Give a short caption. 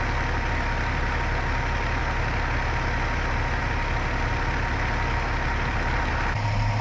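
Fire engines running at idle.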